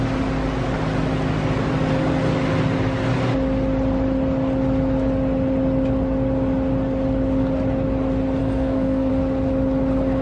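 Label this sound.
boat engine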